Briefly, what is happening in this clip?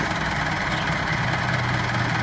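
Tractor diesel engine running steadily.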